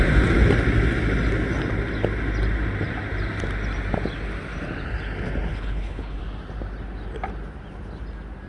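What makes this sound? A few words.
vehicle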